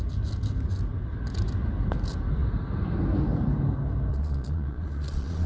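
Steady low rumble of a moving car's road and engine noise, heard from inside the vehicle, with a few faint light ticks.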